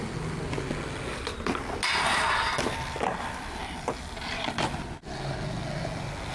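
Skateboard wheels rolling over rough concrete, louder for about a second near the middle, with a series of sharp clacks of the board hitting the ground.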